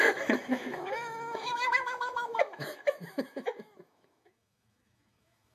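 Grey cat meowing while being stroked on the head: one long drawn-out yowl held for about two seconds, then a quick run of short meows, stopping about four seconds in.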